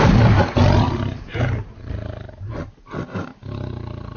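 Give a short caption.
A large animal roaring.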